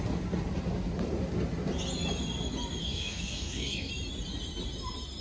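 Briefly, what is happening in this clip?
New York City subway train running along the track with a heavy, steady rumble.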